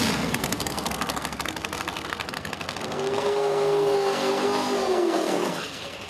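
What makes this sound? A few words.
race car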